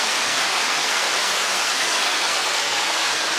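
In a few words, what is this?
stream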